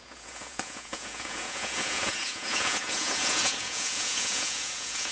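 A Trustfire 18650 lithium-ion cell venting, a loud steady hiss that starts about half a second in, with sharp crackles and pops breaking through it.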